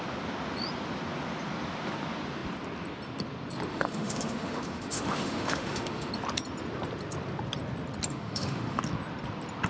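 Steady wind hiss at first. From about three and a half seconds in, a string of small crunches and clicks comes in: a hiker's and a leashed dog's footsteps on a dry, gravelly dirt trail.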